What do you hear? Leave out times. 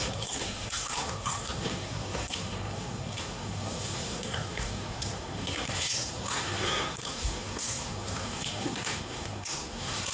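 Close-up eating of cooked crab claws: shells cracking and crunching between the teeth, with chewing and sucking at the meat, in many short sharp crackles one after another.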